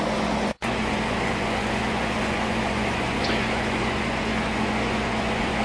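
Electric fan running steadily, a low hum with a rush of moving air. It cuts out for an instant just under a second in.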